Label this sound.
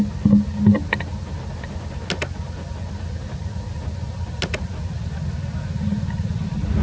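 leaf litter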